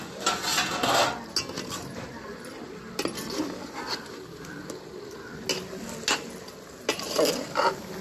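A metal ladle stirring chicken curry in an aluminium pot, scraping and clinking against the pot several times over a steady sizzle.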